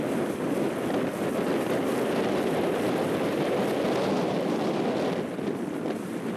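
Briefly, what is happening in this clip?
A small open motorboat under way: wind buffets the microphone over the steady rush of the motor and water along the hull.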